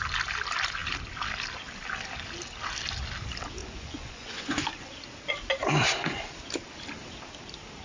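Water splashing and trickling as it is poured from a plastic basin into the tank of a manual knapsack sprayer, with a few small knocks; loudest about five and a half seconds in.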